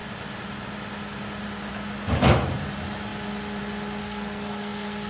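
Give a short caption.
Rear-loader garbage truck cycling its hydraulic packer.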